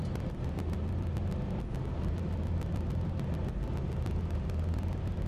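Peterbilt semi-truck cruising at highway speed, heard from inside the cab: a steady low diesel engine drone with road and tyre noise.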